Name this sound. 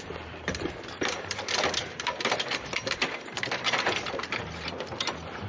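clicking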